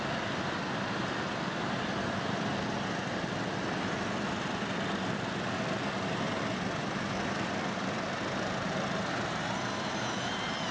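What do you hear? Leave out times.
Lawn mower engines running steadily, a dense, even drone with no clear change.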